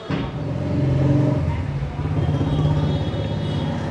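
A motor vehicle engine running close by, a low steady drone that comes in suddenly about a third of a second in.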